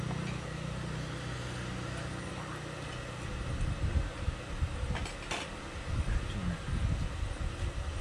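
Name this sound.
engine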